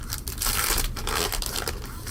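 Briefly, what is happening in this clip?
Foil wrapper of a 2021 Bowman baseball card pack being handled and torn open: a run of many soft crackles and crinkles.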